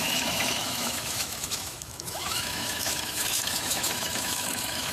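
Axial SCX10 Dodge Ram Power Wagon RC crawler driving over grass: its electric motor and gears whine steadily, rising in pitch as it speeds up about two seconds in.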